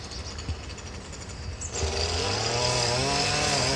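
A strimmer's small engine running faintly in the background. It comes in about halfway through, its pitch rising and falling as it revs.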